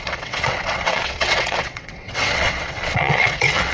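Plastic packaging crinkling and rustling as a bread bag is handled, with a few louder, sharper rustles about three seconds in as a Weetabix pack is opened.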